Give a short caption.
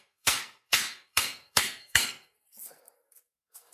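Tomahawk-style axe knocked against a wooden block to seat its head on the hickory handle. A few light taps come first.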